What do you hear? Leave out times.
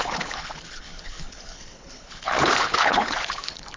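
Water splashing in several short bursts.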